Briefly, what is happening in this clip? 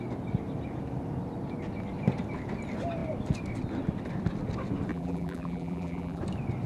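Dogs' paws and claws clicking and scrabbling on a brick patio as two dogs play and chase, with scattered sharp knocks over a steady background hiss.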